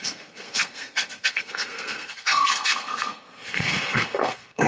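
A damp brush rubbing over textured watercolour paper in a run of short scratchy strokes, lifting paint from a dried wash, followed by more rubbing and blotting on the paper.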